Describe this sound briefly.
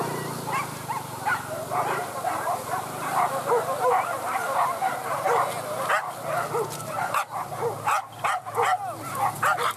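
A pack of leashed boar-hunting dogs yipping and whining continuously in quick, high yelps.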